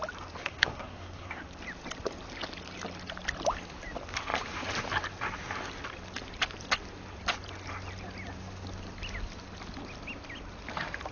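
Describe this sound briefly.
Young Rouen ducklings in a shallow tub of water.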